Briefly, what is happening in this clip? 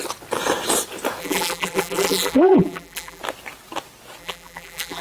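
Close-up eating sounds: wet chewing and lip smacking with crisp, crunchy bites and small clicks.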